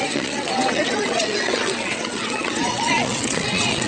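People talking in the crowd at once, their words not clear, over a steady low hum.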